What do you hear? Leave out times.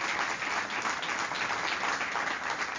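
A group of people applauding, many hands clapping together without a break.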